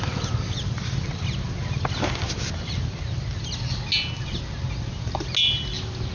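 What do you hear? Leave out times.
Birds calling a few times in short, high calls.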